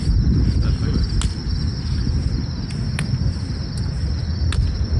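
Insects trilling steadily in a high, pulsing band over a low rumble of wind on the microphone, with three faint sharp clicks spaced through it.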